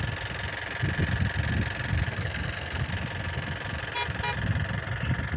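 A vehicle's engine and road noise rumbling steadily, with two short vehicle-horn toots in quick succession about four seconds in.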